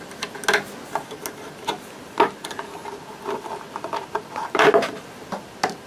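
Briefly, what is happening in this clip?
Small scattered clicks and taps of a screwdriver working the screws of a Janome MyExcel 18W sewing machine's plastic bottom cover.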